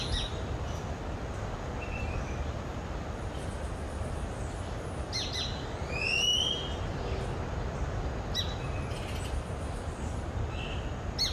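Wild birds chirping and calling: scattered short high chirps and clicky notes, with one louder rising whistled call about six seconds in. A steady low rumble runs underneath.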